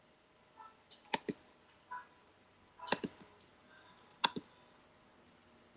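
Button clicks on a computer pointing device placing measurement points: three sharp double clicks about a second and a half apart, with a few fainter ticks between.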